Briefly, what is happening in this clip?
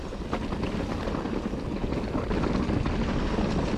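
Mountain bike riding down a steep, rough trail.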